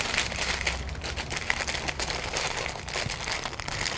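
Paper wrapping crinkling and rustling in a continuous run of small crackles as it is folded and twisted by hand around a muesli bar.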